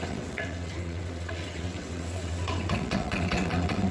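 A wooden spoon stirs mixed vegetables sizzling in a clay cooking pot. In the second half the spoon knocks against the pot's clay sides in a quick run of about nine knocks, about five a second.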